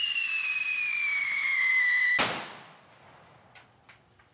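A 4sure whistle bomb firework in flight, giving a loud whistle that falls steadily in pitch. About two and a half seconds in, it ends in a sharp bang that echoes away.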